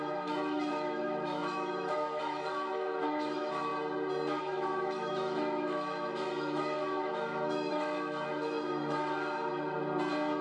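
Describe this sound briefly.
Church bells from a ring of four bronze bells cast by Rüetschi in 1888 and tuned to an E-flat major chord (E-flat, G, B-flat, E-flat), swinging and striking in a continuous, overlapping peal.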